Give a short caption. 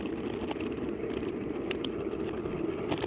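Mountain bike rolling fast down a dirt track, picked up by the bike's on-board camera: a steady rumble of wind and tyres on gravel, with scattered clicks and knocks as the bike rattles over bumps.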